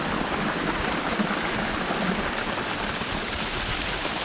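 Steady, unbroken rushing of water outdoors, brightening slightly in the highs about halfway through.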